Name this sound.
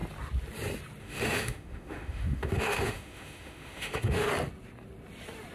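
snow shovel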